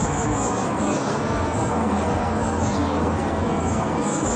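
Small birds chirping: a scattered run of short, high, falling chirps, several a second, over a steady background hiss.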